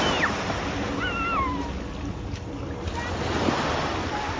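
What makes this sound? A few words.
ocean waves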